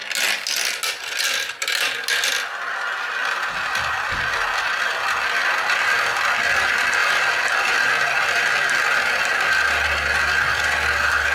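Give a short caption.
Plastic balls rolling and clattering through a plastic marble run.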